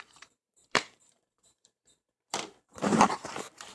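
A plastic DVD case being handled and opened: one sharp click about a second in, then about a second of rustling handling noise near the end.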